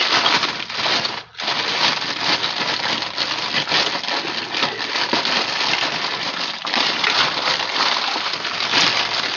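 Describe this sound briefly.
Plastic packaging bag crinkling and rustling as a new wheel hub bearing assembly is unwrapped from it, in spells broken by short pauses.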